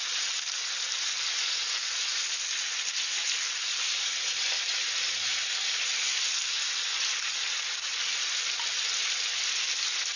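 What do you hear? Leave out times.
Chopped vegetables, minced meat and freshly added tomato frying in a pan with a steady sizzle.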